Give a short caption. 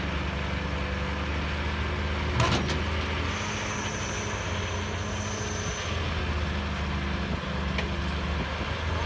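Cat 320B excavator's diesel engine running under load while it digs and loads a dump truck, the engine note rising and falling, with a thin high whine coming and going several times.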